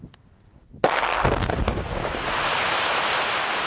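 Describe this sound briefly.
Quarry production blast, with many explosive-charged blast holes going off in sequence.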